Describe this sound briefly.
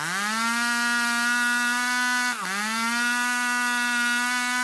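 Two-stroke chainsaws ripping a long ulin (Bornean ironwood) log lengthwise.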